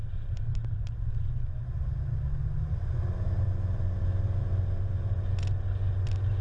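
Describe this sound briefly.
Car driving at steady speed: a strong low engine and tyre rumble, with frequent small clicks from the road surface.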